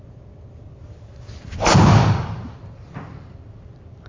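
A Titleist TSR3 titanium driver striking a golf ball in an indoor hitting bay: one sharp crack just under halfway through, with a tail that dies away over most of a second, and a faint knock about a second later.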